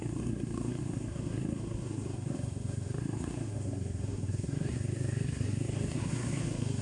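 Linhai 300 ATV's single-cylinder four-stroke engine running at a fairly steady throttle, its note swelling slightly about four and a half seconds in.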